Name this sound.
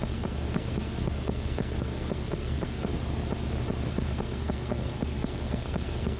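electrical hum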